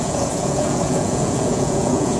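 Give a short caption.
Soundtrack of a screened video artwork played over a lecture hall's speakers: a steady rushing noise with a high hiss.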